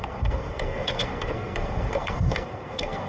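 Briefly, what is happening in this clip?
Typing on a computer keyboard.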